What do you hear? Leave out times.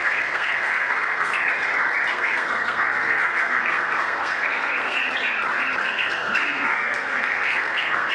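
Audience applauding: dense, steady clapping that starts abruptly and holds at an even level.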